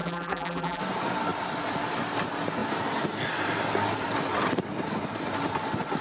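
LuAZ off-roader with a swapped-in Daewoo Sens 1.3 engine running as it drives over a bumpy dirt track, the open body and loose parts rattling. A sharp knock about three and a half seconds in and another near the end as it jolts over ruts.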